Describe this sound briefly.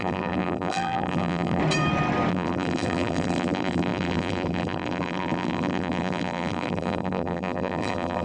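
New Orleans Public Service streetcar 832 running past and pulling away on its rails, wheels rumbling and clicking steadily.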